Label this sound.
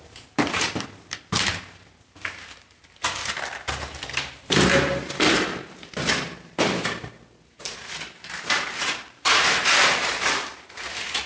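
footsteps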